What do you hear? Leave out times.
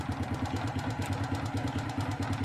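Honda underbone motorcycle's single-cylinder four-stroke engine idling steadily with an even pulse, running again after its failed IC ignition module was replaced.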